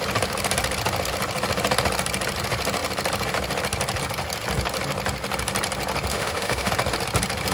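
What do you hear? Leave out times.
A 22-needle circular knitting machine being turned by hand, its plastic needles clattering steadily as it knits round after round.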